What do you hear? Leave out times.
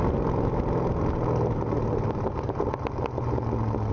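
Chevrolet Camaro SS 6.2 L V8 running through a Hooker Blackheart axle-back exhaust with no mufflers while being driven. The engine revs climb and fall several times.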